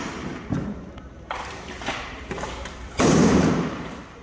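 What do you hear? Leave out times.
Heavy sledgehammer blows smashing a bathtub.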